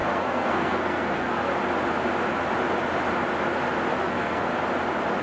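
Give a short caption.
Cabin noise of a Boeing 737-800 in cruise: the steady drone of its CFM56 turbofan engines and the airflow over the fuselage, even throughout, with a faint steady hum in it.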